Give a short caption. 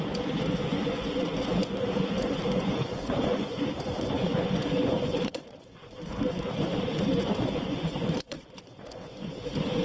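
Wind rushing over the microphone with wheels rolling on rough asphalt at speed, over a steady hum, dipping suddenly several times.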